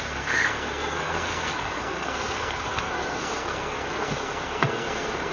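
Steady street traffic noise with a low engine hum, two short high beeps right at the start, and a single sharp click about four and a half seconds in.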